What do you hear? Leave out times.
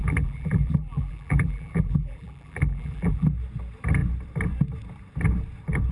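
Pilot gig being rowed hard.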